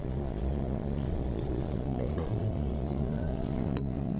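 A steady, loud low rumble throughout, with a single sharp clink of a metal spoon against a bowl about four seconds in.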